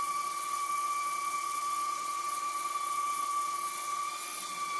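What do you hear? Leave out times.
Electric random orbit sander running steadily with a constant high whine while sanding a birch slab with 80-grit paper.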